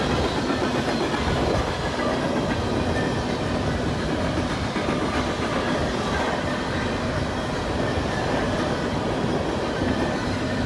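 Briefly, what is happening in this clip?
Coal train's cars rolling past at speed: a loud, steady rumble of steel wheels on rail, with thin, faint squealing tones riding over it.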